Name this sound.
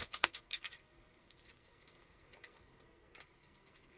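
spray can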